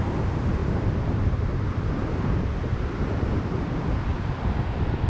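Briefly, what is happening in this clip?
Steady, loud rushing of Iguazu Falls' waterfalls and the rapids below them, heard up close.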